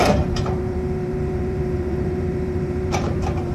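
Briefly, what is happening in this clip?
Takeuchi TB260 mini excavator's 2.0 L four-cylinder turbo diesel running steadily while the hydraulics work the boom, arm and thumb.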